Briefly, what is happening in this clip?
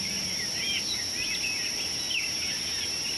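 Bush ambience: many birds chirping and calling over a steady high-pitched insect drone.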